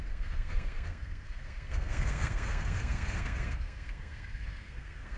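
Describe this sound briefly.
Bicycle ridden over wet asphalt: a steady hiss of the tyres on the wet surface under a low wind rumble on the microphone.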